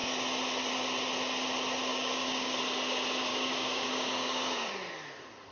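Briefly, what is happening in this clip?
Oster Professional Series blender running a milkshake: switched on, it comes up to speed at once and runs with a steady hum.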